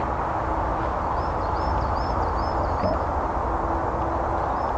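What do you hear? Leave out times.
Birds calling over a steady outdoor background.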